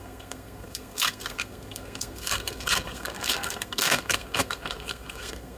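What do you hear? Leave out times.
Foil wrapper of a 2015 Topps WWE Chrome trading-card pack being torn open and crinkled.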